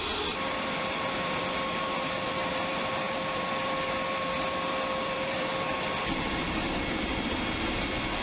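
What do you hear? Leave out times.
Steady turbine whine over a constant rushing roar from a Panavia Tornado's machinery running on the ground during pre-flight. The sound shifts abruptly a few times.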